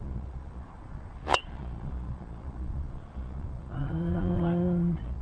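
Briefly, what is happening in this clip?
A golf driver striking a ball off the tee.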